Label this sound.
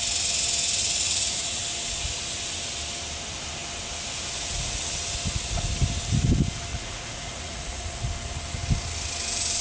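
insects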